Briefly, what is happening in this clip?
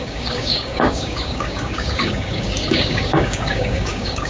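A hammer striking the back of a cleaver to chop a large fish into pieces on a chopping block. The sharp knocks come in pairs.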